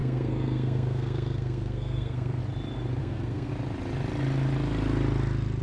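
A vehicle engine running with a steady low drone that swells about four to five seconds in, with a few faint short high beeps in the first half.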